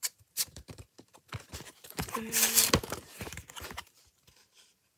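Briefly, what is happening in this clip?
Paper sleeve of a 7-inch vinyl EP rustling and scraping as it and the record are handled, in three bouts of crinkly, clicky noise with short silences between.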